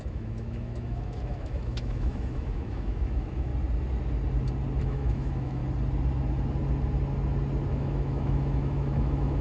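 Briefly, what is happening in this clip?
Ford Crown Victoria's V8 engine and road noise from inside the cabin as the car pulls out onto the road and accelerates.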